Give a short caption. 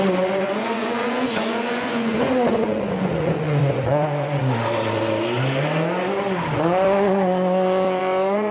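Rally car engine revving hard through tight corners.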